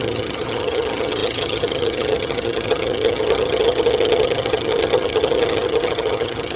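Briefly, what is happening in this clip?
Wood lathe motor running with a steady hum while the Sorby RS 3000's cutting head moves in and out against the spinning maple, adding a fast rattling buzz.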